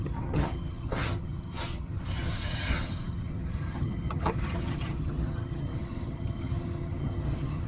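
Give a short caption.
Steady engine hum of building-site machinery over a low rumble.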